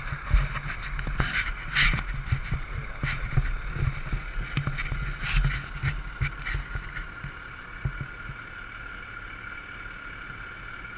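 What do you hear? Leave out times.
Camera handling noise, with fingers rubbing and knocking against the microphone.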